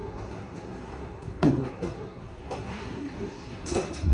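Metal spoon and tableware clinking and knocking at the table: one sharp clack about one and a half seconds in, a lighter one a second later. Near the end come bumps and rubbing as the recording phone is handled.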